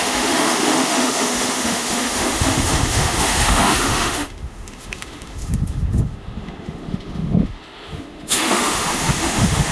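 Garden hose spray hissing as it splashes onto a car's waxed hood. It cuts off about halfway through, leaving only low wind rumbles, then starts again near the end.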